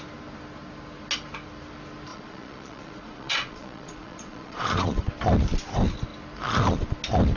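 Near quiet with a low steady hum and a few isolated clicks. In the last three seconds come about six loud whooshes in quick succession, each falling in pitch.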